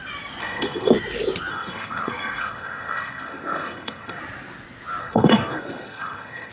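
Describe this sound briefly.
Crows cawing over a faint chatter of small birds, with a couple of sharp knocks of stone on stone as the roller of an ammikkallu grinding stone is moved on the slab.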